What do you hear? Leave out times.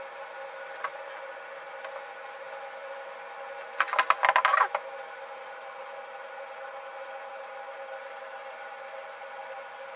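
Scattered taps and clicks as a clay mask and paintbrush are handled on a tabletop.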